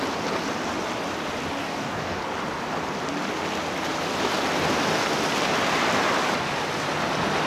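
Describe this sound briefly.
Center-console boats' twin outboard motors running past at speed: a low engine drone under a steady rush of water from the hull and wake.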